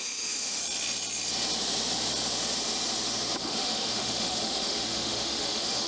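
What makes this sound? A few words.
power tool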